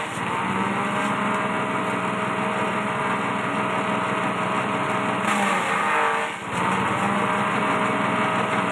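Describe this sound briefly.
Small petrol engine driving a forage chopper, running steadily.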